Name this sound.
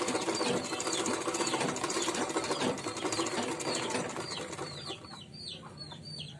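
sewing machine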